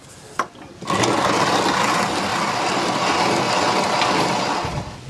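Hand-cranked cast-iron grain mill with a flywheel grinding soft winter wheat berries into flour. A steady grinding noise starts about a second in, runs for nearly four seconds, then eases off.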